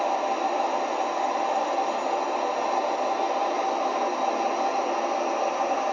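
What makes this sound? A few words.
gas turbine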